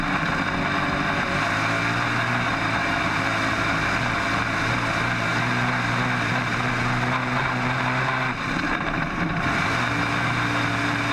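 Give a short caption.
Dirt-track modified race car's V8 engine heard from inside the open cockpit at race speed.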